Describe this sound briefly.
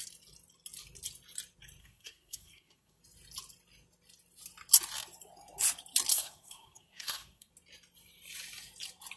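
Close-up eating sounds of a person chewing a burrito: irregular wet smacks and mouth clicks.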